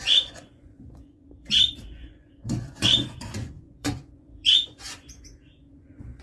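Water splashing and dripping as a wire skimmer lifts unripe figs out of a pot of hot water and tips them into a bowl of cold water: about six short splashes, roughly one a second.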